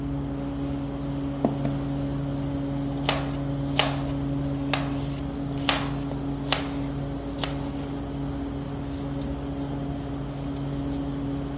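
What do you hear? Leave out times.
Knife chopping a cucumber on a serving tray.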